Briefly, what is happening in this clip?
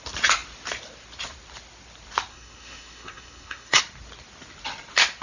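A plastic Blu-ray case being handled: scattered sharp clicks and taps from the case.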